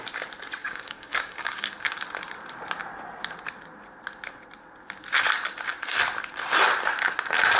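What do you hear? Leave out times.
Hockey card pack's foil wrapper being crinkled and torn open by hand, crackling on and off.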